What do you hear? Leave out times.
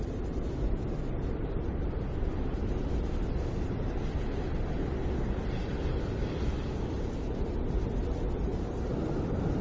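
Snowstorm wind blowing in a steady low rush.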